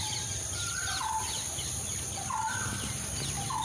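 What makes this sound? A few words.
bird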